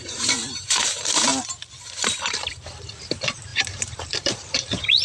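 Dry grass, stems and twigs crackling and snapping in quick irregular clicks as a hand pushes through the brush at the mouth of a burrow. Short rising bird chirps come near the end.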